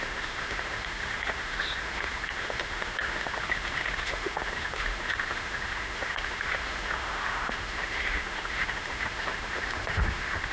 Perunque Creek, Quail Ridge Park, Wentzville, Missouri, USA - Perunque Creek Hydrophone
I dropped a hydrophone into a deep pool in front of a rootwad hoping to record some critters hanging out in the eddy. The hydrophone attracted a lot of fish including one who kept attacking the mic. The fish eventually expressed his displeasure to the intrusion which can be heard at around 54 seconds.
Missouri, United States, 19 June, 09:32